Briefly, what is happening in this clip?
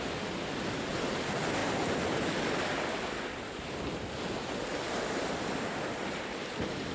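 Ocean waves breaking on a rocky, pebbly shore.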